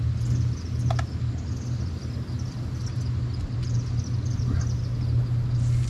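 River outdoor ambience: a faint high buzz of insects over a steady low hum, with a few small clicks.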